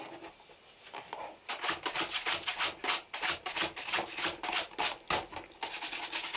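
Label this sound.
shoe rubbing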